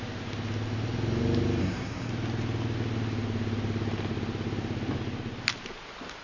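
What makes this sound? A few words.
campfire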